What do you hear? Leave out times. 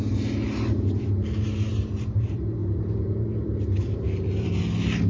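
Steady low hum of a workshop, with a few light knocks and scrapes as a long leather strap is handled and slid on a bench top.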